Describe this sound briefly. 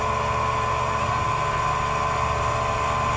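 Boat engine running steadily at cruising speed, with the rush of water and spray along the hull.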